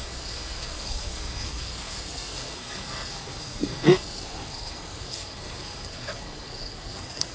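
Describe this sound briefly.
Crickets chirping in a steady pulsing trill.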